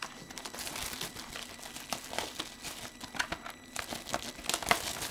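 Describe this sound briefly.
Plastic and foil packaging of a trading-card box and its packs crinkling and crackling as it is handled.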